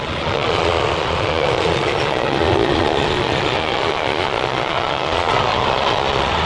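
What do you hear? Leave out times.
Freight train of covered sliding-wall wagons and hopper wagons passing close by.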